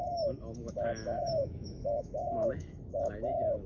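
Spotted dove cooing: repeated phrases of short, arching coos, one after another, falling silent just before the end. Faint high chirps sound above the coos.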